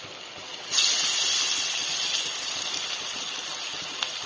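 Banana-blossom vadai deep-frying in hot oil in a steel kadai. The sizzle is steady at first; about a second in, a second patty goes into the oil and the sizzle jumps suddenly loud, then slowly dies down, with a few crackling pops near the end.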